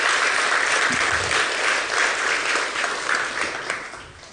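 Audience applauding: a dense patter of many hands clapping that dies away over the last second or so.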